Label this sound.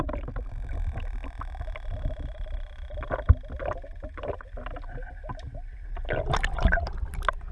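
water splashing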